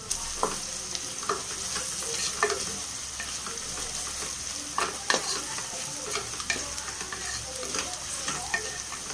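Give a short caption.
Sliced onions sizzling in hot oil in an aluminium pressure cooker, sautéed over a medium flame, as a wooden spatula stirs them. The spatula's scrapes and knocks against the pot come irregularly over the steady sizzle.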